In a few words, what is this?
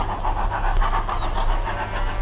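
livestock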